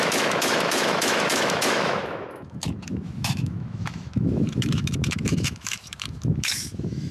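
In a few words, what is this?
rifle gunfire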